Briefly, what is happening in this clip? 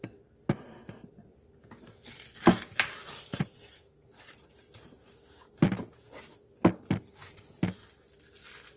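Paper and thin cardboard of a corn starch box being torn and peeled away by hand, in irregular short rips and crinkles with pauses between them.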